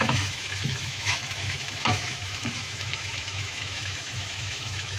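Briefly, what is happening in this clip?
Chicken rica-rica sizzling gently in a wok, its sauce cooked down until the liquid has evaporated.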